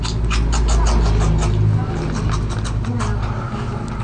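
Crunchy corn chips (Smiths Frazzles) being chewed: a quick, irregular run of crisp crunches that thins out toward the end, over a low rumble.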